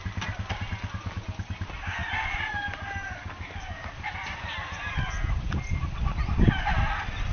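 A rooster crows about one and a half seconds in, one long call, with shorter calls later, over a steady low rumble and a thump near the end.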